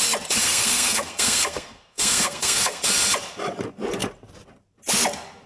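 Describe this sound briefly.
Power drill driving screws into the plastic dash of a Can-Am side-by-side.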